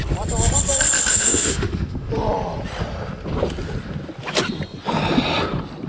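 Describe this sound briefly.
Wind buffeting the microphone at sea, a rumbling low noise that rises and falls.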